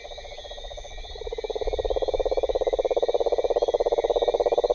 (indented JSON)
{
  "title": "Saint-claude",
  "date": "2010-08-01 21:23:00",
  "description": "Chants crapauds bœuf saison des amours",
  "latitude": "16.02",
  "longitude": "-61.68",
  "altitude": "556",
  "timezone": "America/Guadeloupe"
}